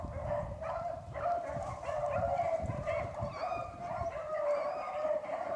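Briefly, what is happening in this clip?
A pack of beagles baying as they run a rabbit's trail.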